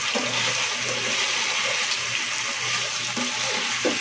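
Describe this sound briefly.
Chicken pieces sizzling steadily in oil in a nonstick frying pan over medium heat as they brown. A spatula taps and scrapes against the pan now and then while the pieces are turned.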